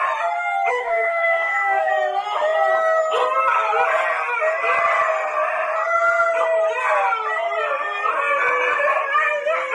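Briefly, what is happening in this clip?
Three Siberian huskies howling together: several long, wavering howls at different pitches overlapping without a break.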